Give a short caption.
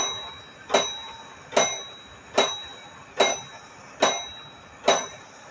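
Double fusee drop dial clock striking eleven on its gong.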